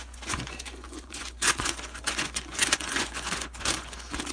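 Clear low-density polyethylene (PE-LD) plastic bag crinkling in irregular rustles and crackles as it is pulled off an oscilloscope.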